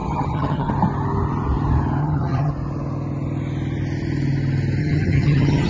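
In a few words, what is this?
vehicle engine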